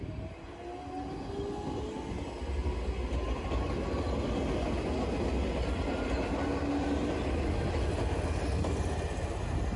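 Chichibu Railway electric train passing close by: a heavy running rumble with a whine that rises steadily in pitch as the train gathers speed, and a few sharp wheel clicks over rail joints near the end before it fades away.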